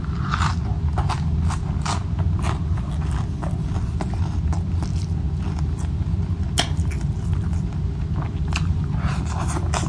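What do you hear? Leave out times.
Close-miked eating: a man chewing and smacking mouthfuls of rice and crisp fried boneless milkfish (daing na bangus) eaten by hand, with many wet mouth clicks.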